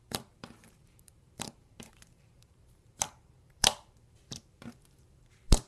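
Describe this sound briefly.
Glossy slime being pressed and poked with fingers, giving sharp pops and clicks at irregular intervals as air pockets burst.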